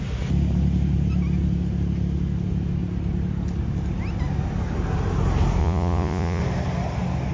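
A motor running with a steady low hum. In the second half, faint high squeaks from baby long-tailed macaques.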